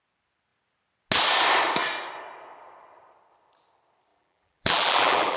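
Two handgun shots about three and a half seconds apart, the first about a second in and the second near the end, each trailing off in a long echo. A short clang follows the first shot, a bullet striking a steel target.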